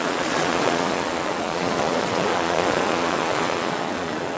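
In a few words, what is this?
ocean surf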